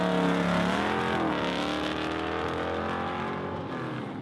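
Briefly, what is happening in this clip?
Muscle-car engines revving.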